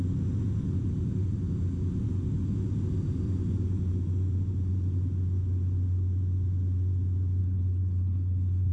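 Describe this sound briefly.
Dynamic WT9 light aircraft's piston engine and propeller droning steadily in cruise, heard inside the cockpit as a loud, constant low hum.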